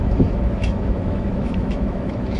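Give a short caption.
Steady low rumble of a car's engine and road noise heard inside the cabin as it drives off.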